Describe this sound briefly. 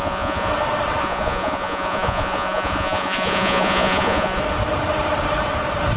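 Two JNR Class EF64 electric locomotives working together, hauling a train of tank wagons: a steady mechanical hum with several steady tones.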